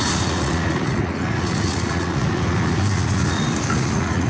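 Dry basmati-type rice grains pouring from a mug into a bowl, a faint steady rustling rattle of grains landing on grains, over a low steady hum.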